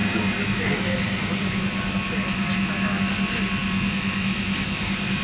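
Electric hair clippers running with a steady buzz.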